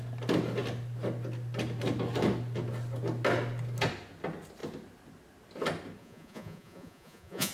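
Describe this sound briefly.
Irregular clicks, knocks and rattles of a truck's rear door latch and power lock actuator assembly, with its lock rods and cables, being worked down and out through the openings in the door's inner panel.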